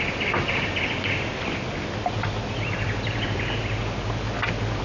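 Small birds twittering in two quick runs of chirps, over outdoor ambience. A few sharp clicks or taps, the loudest about four and a half seconds in, and a faint low hum coming in about halfway.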